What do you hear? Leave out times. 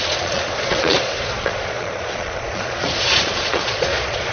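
Black metal garden trellis frame being handled and fitted together: irregular sharp clicks and clanks of metal parts knocking against each other, about seven in all.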